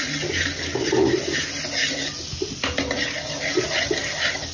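Butter melting and sizzling in a hot kadhai while a steel ladle stirs it around the pan, with a couple of sharp clicks of the ladle against the pan about three seconds in.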